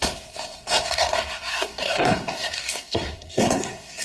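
Chef's knife cutting through a fresh pineapple and knocking on a wooden cutting board: a run of irregular knocks and scrapes, the loudest about two seconds in.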